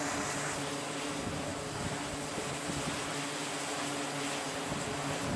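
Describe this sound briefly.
Jet engines of F/A-18 Super Hornet strike fighters running on a carrier flight deck.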